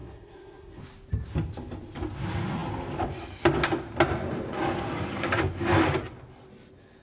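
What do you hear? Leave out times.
A large wooden drawer being fitted onto metal telescopic drawer slides: separate knocks.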